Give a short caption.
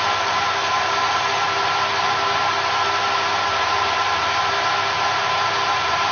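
Metal lathe running steadily, with a hacksaw blade held against the spinning workpiece to cut it off, making a continuous scraping hiss over a few steady tones from the machine.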